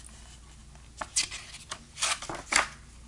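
Pages of a picture book being handled and turned: a soft rustle, then from about halfway through a run of short, sharp paper flicks and rustles, several a second.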